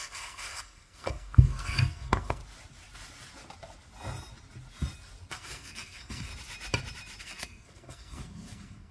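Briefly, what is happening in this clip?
Cloth rag rubbing over an IMZ Ural M67 motorcycle crankshaft, wiping off oily valve-grinding compound after a lapping pass of the flywheel taper. Further on come several heavy, dull knocks as the steel crankshaft and flywheel are shifted and set down on the workbench.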